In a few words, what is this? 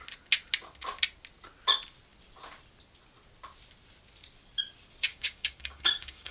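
pen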